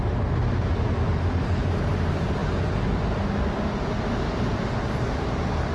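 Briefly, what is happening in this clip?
MPI MP36PH-3C diesel locomotive's EMD 16-645 two-stroke V16 prime mover working as it pulls a commuter train away from a station: a steady low diesel drone.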